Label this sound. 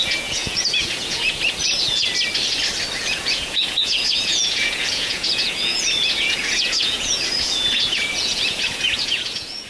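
songbird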